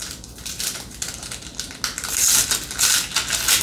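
Wrapper of a Topps Match Attax trading-card pack being handled and torn open by hand: faint rustling at first, then a run of short, loud bursts in the second half.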